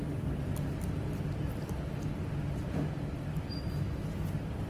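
Steady low rumble of a large dining hall's background noise, with a few faint light clicks of a metal spoon on a plate.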